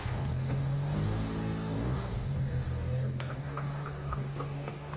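John Deere Gator utility vehicle's gasoline engine running as it drives through snow, revving up briefly about a second in and then running steadily. A gust of rushing noise at the very start.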